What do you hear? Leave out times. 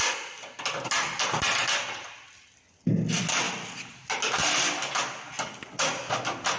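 Metal clinks and knocks of a steel bracket and hex bolts being handled and fitted against a stainless steel cot frame.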